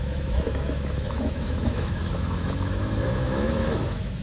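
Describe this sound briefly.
Toyota Tacoma's engine revving under load as the truck crawls up a steep dirt climb, over a low rumble.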